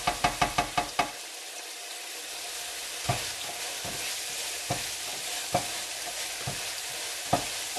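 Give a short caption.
Tuna, tomato and onion sizzling steadily in oil in a nonstick frying pan. A plastic spatula stirs the food and scrapes and clicks against the pan in several short, quick runs.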